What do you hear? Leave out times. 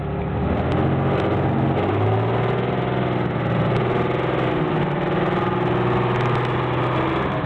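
Engine of a tracked, stretched armoured-personnel-carrier limousine running as the vehicle drives, its pitch rising and falling repeatedly as the revs change.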